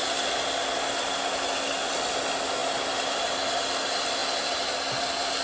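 Honk mini cordless handheld vacuum cleaner running steadily while its brush nozzle sucks up ground flaxseed, a constant airy hiss with a faint steady hum underneath.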